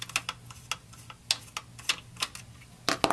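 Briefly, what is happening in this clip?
Sharp plastic clicks and snaps as the disc-door release button assembly is unclipped and pulled out of a Sony PlayStation 1's plastic top case.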